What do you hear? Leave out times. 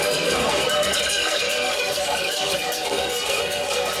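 Many large cowbells clanging together without a break, worn by masked carnival figures and shaken as they walk in procession.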